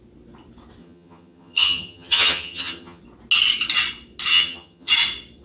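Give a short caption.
Metal forks clinking and scraping against ceramic plates while eating.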